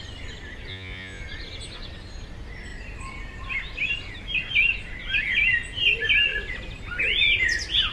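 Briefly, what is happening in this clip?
Morning chorus of many songbirds, a recording laid over the picture.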